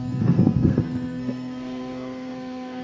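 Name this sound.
model airplane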